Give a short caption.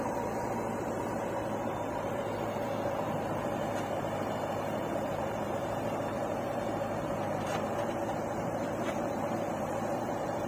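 Diesel engines of a JCB 3DX backhoe loader and a John Deere tractor running steadily at idle, an even drone with a constant pitch.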